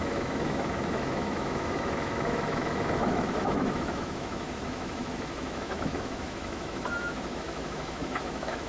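Small city bus's engine and road noise heard from inside the passenger cabin, a steady rumble with a louder patch about three and a half seconds in before settling a little quieter.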